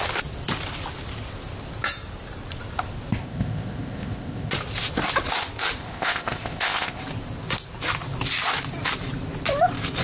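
Coconuts being chopped and split open with a blade: irregular sharp knocks and cracks, some single, some in quick runs of two or three.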